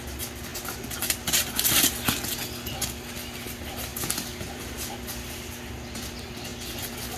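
A puppy's paws scampering over grass and dry fallen leaves: soft, scattered rustles and taps, busiest about one and a half to two and a half seconds in, over a faint steady hum.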